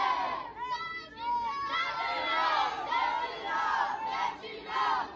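A group of boys shouting and cheering together, many high young voices overlapping, with brief lulls.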